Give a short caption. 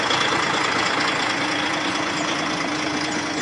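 DAF XF105 460 tractor unit's 12.9-litre six-cylinder diesel idling steadily.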